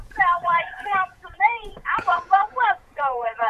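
A woman talking, her words too unclear to make out.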